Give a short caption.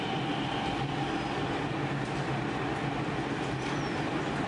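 Dubai Metro train running, heard from inside the car.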